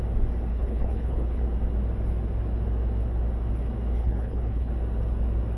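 Steady low rumble, with a few faint metallic clinks as combination wrenches are handled and tried on a bolt head.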